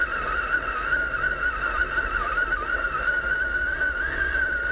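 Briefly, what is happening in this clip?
Electric drive of a radio-controlled monster truck whining as it crawls, a steady high motor-and-gear whine wavering up and down with the throttle.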